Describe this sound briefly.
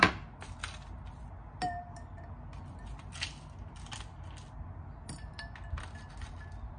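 Dishes and utensils handled in a kitchen.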